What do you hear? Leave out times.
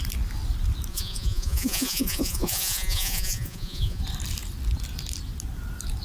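German shepherd puppy chewing and gnawing a plush toy.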